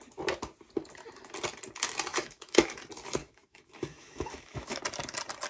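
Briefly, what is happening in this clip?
Cardboard advent-calendar door being pushed in along its perforations and torn open by hand: a string of irregular clicks, taps and crinkling rustles.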